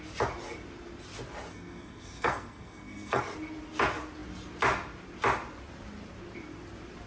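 Knife chopping vegetables on a cutting board: about six sharp, separate strikes, less than a second apart, stopping a couple of seconds before the end.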